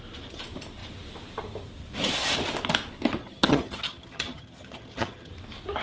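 Rustling and a few sharp knocks as a paperback book is picked up off a wooden floor, the loudest knock about three and a half seconds in, with more rustling near the end.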